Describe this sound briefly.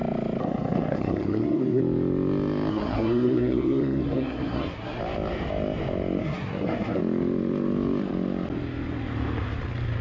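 A Yamaha WR-F four-stroke single-cylinder enduro motorcycle being ridden hard. The engine revs up and down again and again as the throttle is opened and closed, with short drops in level at a few throttle lifts.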